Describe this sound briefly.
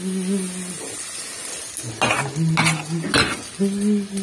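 Metal spoon stirring and scraping zucchini batter in an enamel bowl.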